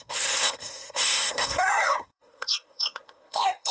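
A rubber balloon being blown up by mouth: three long breathy blows in the first second and a half. These are followed by several short squeaky tones that rise and fall.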